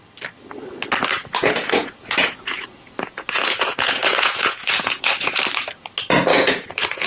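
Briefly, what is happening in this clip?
A blind bag's packaging being torn open and crinkled by hand.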